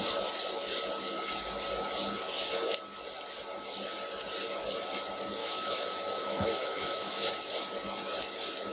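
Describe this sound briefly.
Sliced onions sizzling in hot oil in a nonstick frying pan as they are stirred with a silicone spatula, frying toward golden brown.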